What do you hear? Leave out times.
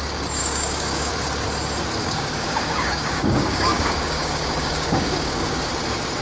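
Garbage truck engine running steadily while the hydraulic arm of a New Way automated side-loader grabs a trash cart and lifts it to dump.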